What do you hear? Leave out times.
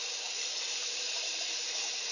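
Kitchen tap running into a plastic basin of water while hands rinse raw chicken pieces.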